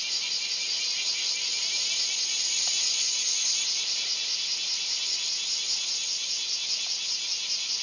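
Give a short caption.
Continuous high-pitched insect chorus, a steady shrill buzz with a fast, even pulse.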